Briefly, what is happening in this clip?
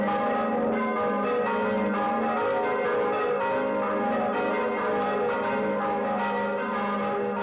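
A Bolognese-style 'quarto' of four medium-weight bronze church bells, hung in a wooden frame, rung in a 'doppio', heard close up inside the belfry: strokes follow one another quickly and their tones overlap into a dense, continuous ringing that slowly gets a little quieter. The ringer describes the bells as of quite poor quality.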